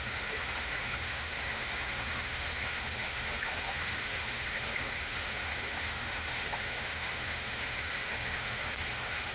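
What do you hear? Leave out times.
Water running steadily into a koi pond, a constant trickling stream.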